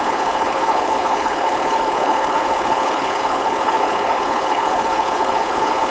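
Steady whirring and clatter of a film projector running, with a constant hum and no change in pitch or level.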